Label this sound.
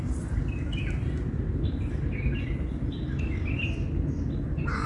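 crow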